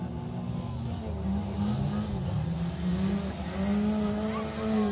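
Stock car engines running hard on a dirt track, the note climbing about three seconds in as a car accelerates out of a bend, with a hiss of tyres sliding on the loose dirt near the end.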